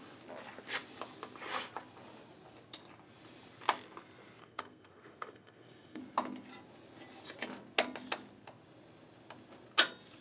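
Irregular sharp metal clicks and clinks of a hand tool, screws and terminals being handled at the electrical box of a table saw's motor while its wires are fastened. The loudest click comes near the end.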